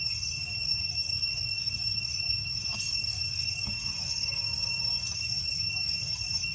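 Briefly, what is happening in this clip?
Insects droning in an unbroken, steady high-pitched chorus at one pitch, over a low rumble.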